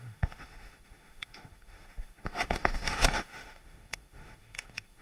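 Handling noise on an action camera: scattered knocks and clicks against the housing, with a longer, louder scuffing rustle about two and a half seconds in.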